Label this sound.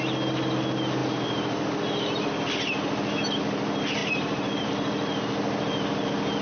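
boat engine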